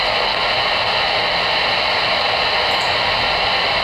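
Steady static hiss from a Voyager CB radio's speaker, tuned to channel 22, between transmissions with no voice on the channel.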